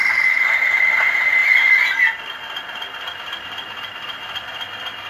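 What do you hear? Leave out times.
Bachmann 00 gauge Class 20 model locomotive's DCC sound decoder playing a recorded diesel engine through its small onboard speaker, with a rattly running sound.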